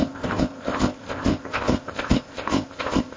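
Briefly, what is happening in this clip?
A 6 hp Sundiesel O Type hit-and-miss diesel engine, built by H.V. McKay around 1923–24, running with a regular rhythmic beat.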